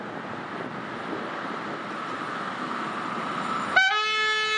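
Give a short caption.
Electric train's horn.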